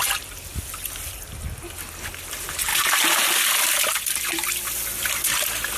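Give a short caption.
Raw chicken pieces being washed by hand in a large aluminium pot of water: irregular splashing and sloshing as hands stir and rub the meat, with water trickling between the splashes.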